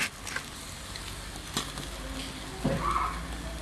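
Whole sardines grilling over hot charcoal: a steady faint sizzle with a few sharp crackling pops in the first two seconds. A short, louder indistinct sound comes about three seconds in.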